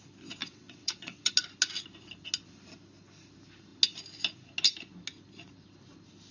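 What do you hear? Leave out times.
Steel spanner clicking and clinking against a spark plug and the engine's metal as the plug is tightened into the cylinder head. The clicks come in irregular clusters of a few sharp ticks.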